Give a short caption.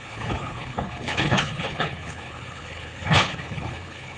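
JCB 3DX backhoe loader's diesel engine running steadily as the backhoe digs, with repeated sharp clunks and rattles of stones knocked and dropped by the bucket.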